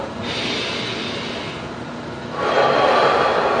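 A man's deep, deliberate breathing, paced with arm circles: a long breath in, then a louder breath out starting about two and a half seconds in.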